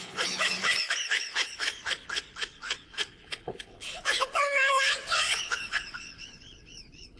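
Laughter: a quick, even run of 'ha-ha' laughs lasting about four seconds, then a higher, drawn-out laugh, trailing off into faint high squeaks.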